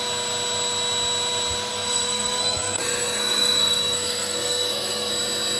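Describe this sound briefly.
Rechargeable electric air pump running steadily with a high, even whine as it inflates a large inflatable camel float.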